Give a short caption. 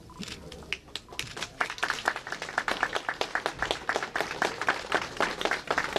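Crowd applauding.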